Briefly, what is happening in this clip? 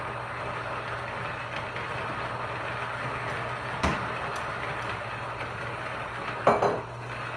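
Kitchen handling sounds.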